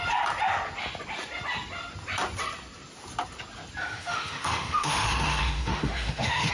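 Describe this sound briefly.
Broom bristles and a long-handled metal dustpan scraping and knocking on a concrete floor.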